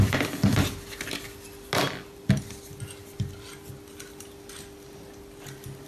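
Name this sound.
vise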